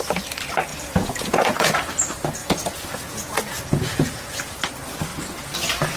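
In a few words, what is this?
clicks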